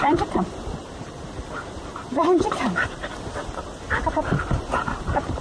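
Siberian husky panting in quick short breaths, with a few brief soft vocal sounds.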